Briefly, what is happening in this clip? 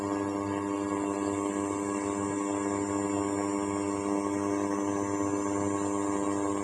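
Leica RTC360 3D laser scanner running a scan: a steady mechanical whine and hum from the motors spinning its mirror and turning its head. It grows slightly louder.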